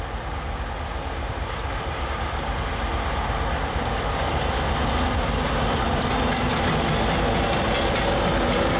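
EMD SD9043MAC and GE AC44CW diesel-electric freight locomotives running as they approach and pass close by, the engine and train noise growing steadily louder. A few sharp clicks from the wheels on the rails come in the second half.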